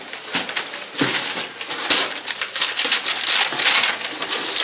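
Paper slips rustling and crinkling as they are drawn out of a box and unfolded, in a string of irregular rustles.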